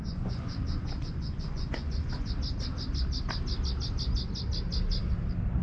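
A rapid, even series of high chirps, about five a second, that grows a little louder and then stops about five seconds in, over a low rumble of wind on the microphone.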